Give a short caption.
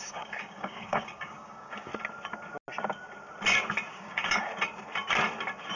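Irregular clicks and knocks from a sewer inspection camera being worked inside a cast iron drain pipe, over a steady electrical hum.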